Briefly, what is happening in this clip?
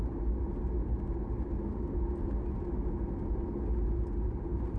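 Steady cabin noise inside a Boeing 737 MAX 8 taxiing at low speed. Its CFM LEAP-1B engines at taxi idle give an even hum with a held tone over a deep rumble, with a few faint rattles on top.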